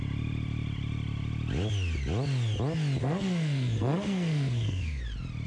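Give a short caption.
Triumph Daytona sport bike's three-cylinder engine breathing through an aftermarket Yoshimura slip-on exhaust. It idles.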